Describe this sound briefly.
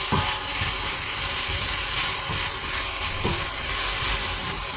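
Ground meat and tomato wedges sizzling in a stainless steel pot while being stirred with a spatula. A steady frying hiss runs under scrapes and occasional knocks of the spatula against the pot.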